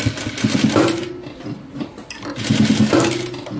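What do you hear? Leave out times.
Electric sewing machine stitching in three short runs that start and stop, sewing a gathered frill and lace trim onto a sleeve.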